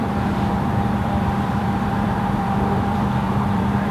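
A steady mechanical hum with a constant low tone and a fainter higher tone, unchanging throughout, with no distinct knocks or clicks.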